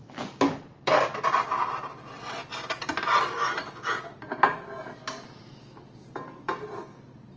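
Presto Pizzazz Plus baking tray being set down onto the oven's base and fitted into place: scraping, rubbing and clattering for about four seconds, then two light knocks a little later.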